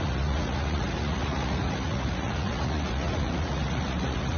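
Floodwater rushing in a steady, loud torrent across a submerged road and pouring over its edge.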